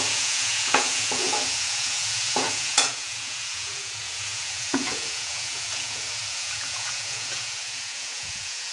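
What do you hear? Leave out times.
Chopped cabbage sizzling in hot oil in a nonstick kadhai.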